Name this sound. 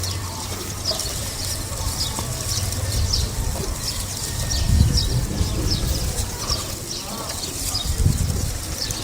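birds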